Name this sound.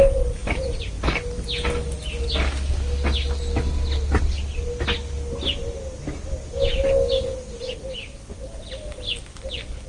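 birds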